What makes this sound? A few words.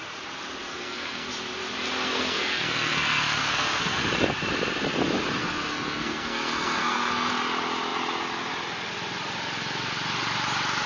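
vehicle engine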